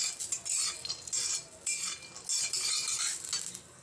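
A flat metal spatula scraping and stirring peanuts around a steel wok as they roast. It goes in repeated short strokes, about two a second, metal on metal with the nuts rolling across the pan.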